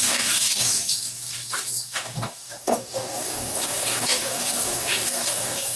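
Water running from a tap into a sink, loudest in the first second, with a couple of short knocks about two and a half and three seconds in.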